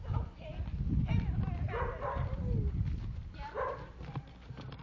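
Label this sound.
dog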